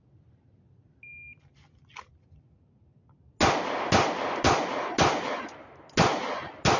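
A shot timer beeps once. About two seconds later a .40 S&W pistol fires six shots: four about half a second apart, a pause of about a second, then two more. This is a split bill drill, four to the body and two to the head, drawn from concealment.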